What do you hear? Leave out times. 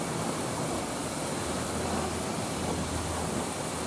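High-pressure washer jet spraying steadily onto a truck's steel side rails, chassis and tyres, a constant loud hiss of water striking metal and rubber. A low hum comes and goes under the spray during roughly the first two-thirds.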